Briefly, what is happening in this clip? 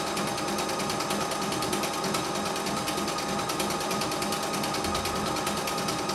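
CNY E960 sewing and embroidery machine sewing a decorative stitch at a steady, fairly fast speed.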